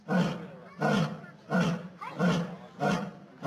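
Young lion calling in a steady series of short roars, about seven evenly spaced calls, one every two-thirds of a second or so.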